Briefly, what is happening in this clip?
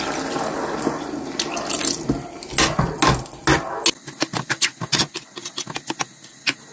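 Water being poured into a pot of broad beans fried in tomato paste.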